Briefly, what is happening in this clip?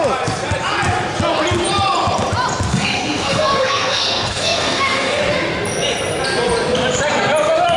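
A basketball being dribbled on a hardwood gym floor during a youth game, with players and spectators shouting and calling out in a large, echoing gym.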